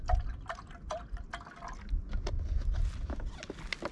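Water glugging out of a plastic bottle into a small metal camping kettle, in uneven gulps, then a few light knocks as the bottle is set aside.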